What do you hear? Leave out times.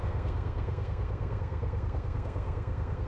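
Steady, loud low rumble of riding: wind and road noise on the microphone, unchanging throughout.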